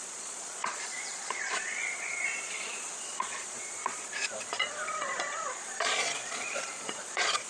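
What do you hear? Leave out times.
A kitchen knife knocking down on a wooden cutting board in separate, irregular strokes while slicing olives, over a steady high insect drone.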